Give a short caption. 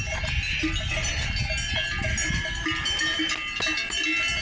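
Several cowbells clanking and ringing unevenly on cows walking ahead along a track.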